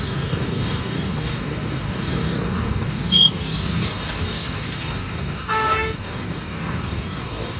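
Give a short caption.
Dense street traffic with a steady rumble of engines, and several short vehicle horn toots.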